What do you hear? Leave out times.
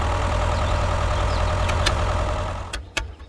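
Tractor engine starting and running.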